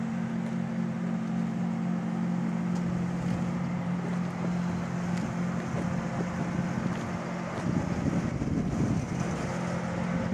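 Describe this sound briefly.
A car engine idling steadily, a low even hum.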